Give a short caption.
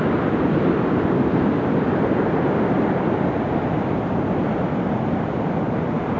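Steady rushing background noise of wind and surf, without bird calls.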